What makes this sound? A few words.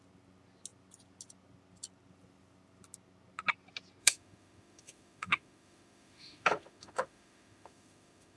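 ceramic shards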